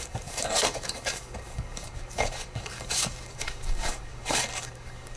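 Cardboard trading-card box (2020 Bowman Sapphire Edition) being handled and opened by hand: scattered scrapes and taps of cardboard, busier and louder in the second half, over a low steady hum.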